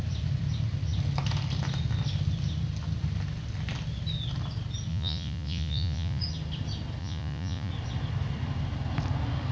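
A steady low engine-like hum, with small birds chirping in short high calls through the first half or so.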